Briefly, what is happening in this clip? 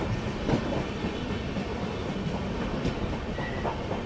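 Passenger train running through a station without stopping, heard from a coach doorway.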